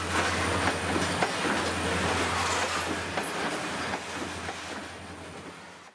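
Ore train's steel gondola wagons rolling past, wheels clicking over the rail joints over a steady low drone. The sound fades in the last second or so and cuts off just before the end.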